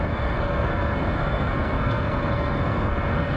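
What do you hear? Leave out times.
Triumph Speed Triple 1050's inline three-cylinder engine running at a steady cruise, under loud, even wind noise.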